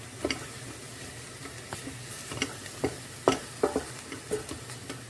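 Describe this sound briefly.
A spoon stirring chopped red onions in a metal pot, with irregular clicks and scrapes against the pot over a steady sizzle. The onions are cooking dry, without oil yet, as the first stage of doro wat.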